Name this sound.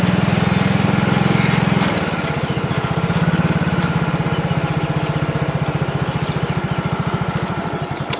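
small engine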